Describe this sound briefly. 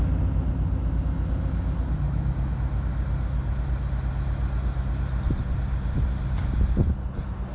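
Heavy diesel engine running, its pitch stepping up and down several times as it changes speed.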